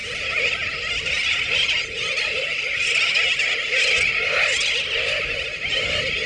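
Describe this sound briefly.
Din of a dense nesting colony of terns.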